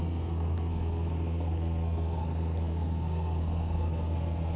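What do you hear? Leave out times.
Cessna 172's piston engine and propeller droning steadily in flight, heard inside the cabin as a loud, constant low hum.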